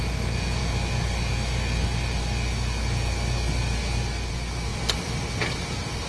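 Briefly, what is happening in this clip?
Carrier rooftop package unit running in dehumidification mode, its compressors making a steady mechanical hum with low tones.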